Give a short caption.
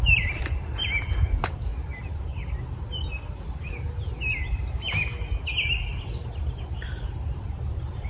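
Eastern grey squirrel barking.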